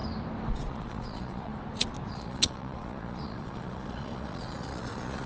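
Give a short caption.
Lumps of charcoal clacking together as they are stacked by hand in a metal grill box.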